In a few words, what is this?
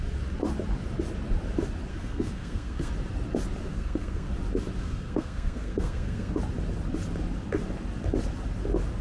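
footsteps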